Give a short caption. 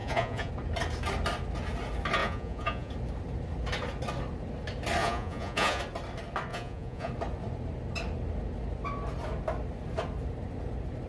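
Intermittent metal clanks, scrapes and rattles as the grill's metal drip tray is handled and slid back into the Cuisinart Twin Oaks pellet and gas grill.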